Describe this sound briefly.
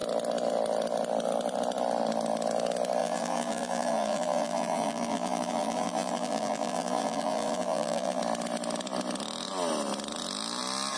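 Stihl two-stroke chainsaw running.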